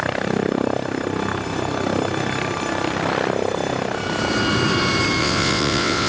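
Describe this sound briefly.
MD 902 Explorer NOTAR helicopter hovering low and setting down, its rotor and turbines running steadily.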